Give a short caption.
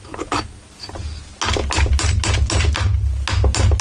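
Irregular metallic clicks and knocks of a wrench working on the flywheel nut of a Husqvarna 44 chainsaw.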